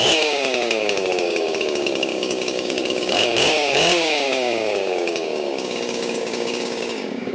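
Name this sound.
chainsaw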